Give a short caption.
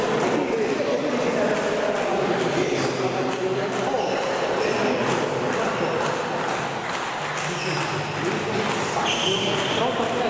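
Voices talking throughout, with scattered short high pings and light clicks of a table tennis ball bouncing and being struck.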